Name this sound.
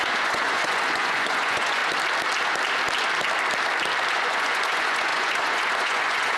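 applause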